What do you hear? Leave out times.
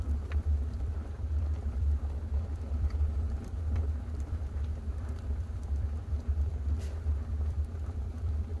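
Homemade steel wood stove burning during its burn-in: a steady, fluttering low rumble of the fire drawing, with a few faint ticks.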